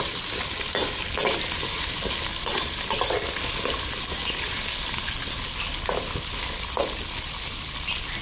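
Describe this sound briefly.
Small onions sizzling in hot oil in a steel kadai over a wood fire, with a steel ladle scraping and knocking against the pan as they are stirred.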